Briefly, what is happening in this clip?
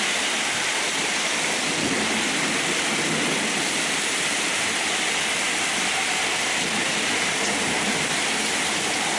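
Heavy rain pouring down in a thunderstorm, a steady dense hiss.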